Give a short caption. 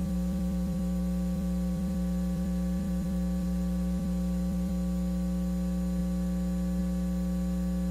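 Steady electrical hum, a low buzz that holds the same pitch and level with no change.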